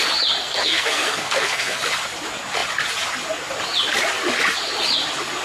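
A water splash as a hand plunges into a shallow stream, then a bird calling: four short, sharp notes in quick succession, and two more a few seconds later.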